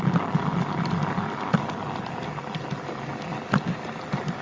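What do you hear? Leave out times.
G-scale model train running along garden-railway track: a steady motor hum and whine with scattered sharp clicks from the wheels on the rails.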